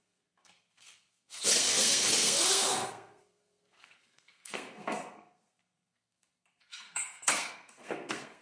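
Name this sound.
impact wrench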